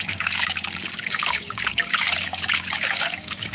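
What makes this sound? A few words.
water splashing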